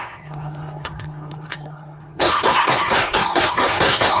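Rapid pistol fire at about five shots a second, each shot followed by the ringing of the hit on a steel AC-zone target. The firing stops just after the start for a reload of about two seconds with two clicks, then resumes for about two more seconds of rapid shots and ringing hits before stopping.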